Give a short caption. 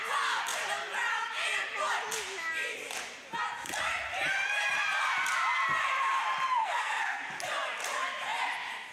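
Cheerleading squad and crowd shouting and cheering, with sharp claps and the thuds of stunts on the mat throughout.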